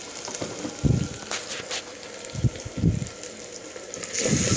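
Onions and dried red chillies frying in hot oil with a steady sizzle, a few knocks and scrapes of a spoon stirring them in the pan; the sizzling gets louder near the end.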